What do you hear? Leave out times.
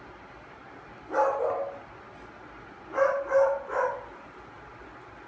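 A dog giving short, high-pitched whiny barks.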